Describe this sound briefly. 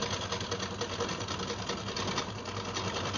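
Belt-driven wood lathe running with a steady hum while a long gouge cuts into a spinning wooden platter. The cut is a hissing, scraping noise that rises and falls as the tool is worked across the face, easing off briefly a couple of times.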